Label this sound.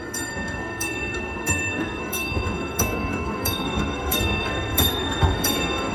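crossing bell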